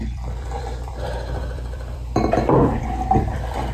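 Soda poured from glass bottles into pint glasses: a soft trickle of liquid, with a sharp clink of glass a little over halfway through.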